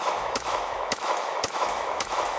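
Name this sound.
pistol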